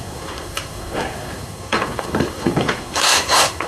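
Scattered clicks and knocks of tools and metal parts being handled in a workshop, with two short hisses about three seconds in.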